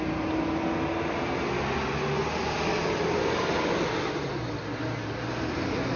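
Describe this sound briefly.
Road traffic on a street.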